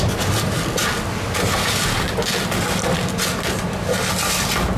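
Gloved fingers rolling a soft ball of rum-ball mixture through chocolate sprinkles in a stainless steel tray: faint, irregular rustling and small ticks of the sprinkles on the metal.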